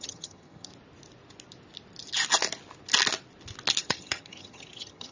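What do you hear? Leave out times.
Braided USB-C charging cable being handled and uncoiled in the hands: bursts of rustling and scraping as the woven yarn jacket rubs through the fingers.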